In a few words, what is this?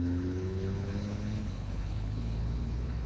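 car engine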